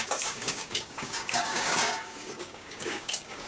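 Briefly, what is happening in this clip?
Fingers scraping and clicking against a steel plate while rice and curry are mixed by hand.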